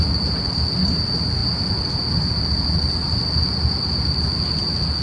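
A chorus of night insects singing in one steady, high-pitched, unbroken tone, over a faint low background rumble.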